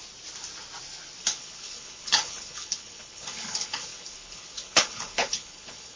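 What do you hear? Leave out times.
Eating sounds of grilled pork belly wrapped in lettuce: irregular small clicks and smacks of chewing, with leaves and utensils handled on the table.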